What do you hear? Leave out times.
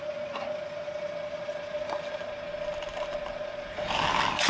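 A car tyre rolling onto a small liquid-filled container and crushing it.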